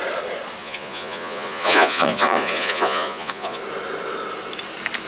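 Light clicks and clinks from handling the receiver's metal chassis, bunched together about one and a half to three seconds in, with a few scattered ticks over faint room tone.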